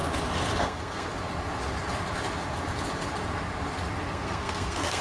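A plastic pasta fork knocks sharply against a stainless steel colander about a second in, and lightly again near the end, while pasta is lifted out. Under it runs a steady rushing noise.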